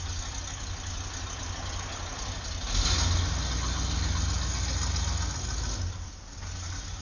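Engine of the A-Team replica van running, low and steady, getting louder about two and a half seconds in and easing off again near the end.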